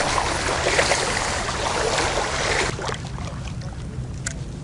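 Water sloshing and splashing around a wader's legs as he walks through knee-deep water, over a steady low rumble of wind on the microphone. About three seconds in the sloshing cuts off abruptly, leaving the rumble and a single faint click.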